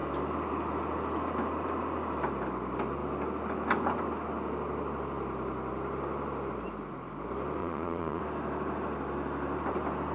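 Caterpillar 320C excavator's diesel engine running steadily while the machine digs, its note dropping and recovering about six and a half seconds in. A few sharp clanks, the loudest about three and a half seconds in.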